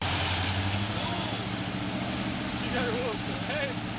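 A 1999 Dodge Ram pickup's engine runs steadily under load as the truck churns through mud and standing water, with water splashing at the wheels. People's voices come in faintly near the end.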